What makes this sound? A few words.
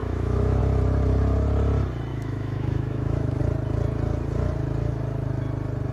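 ATV engine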